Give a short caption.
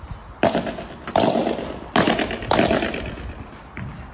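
Padel ball struck back and forth with padel rackets in a rally.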